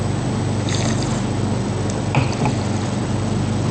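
A faint slurp as wine is sipped from a glass about a second in, then a single sharp knock a little past two seconds in as the wine glass is set down on the table, over a steady low hum.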